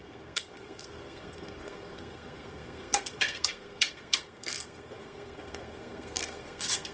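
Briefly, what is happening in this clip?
Metal clinks and taps of tools and small parts being handled and set down on a workbench.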